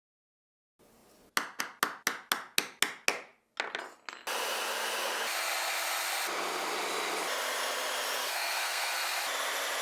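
A quick run of about nine sharp knocks on wood. Then, from about halfway in, a steady rushing noise from the homemade drill press running with dust extraction pulling through its clear acrylic bit shroud.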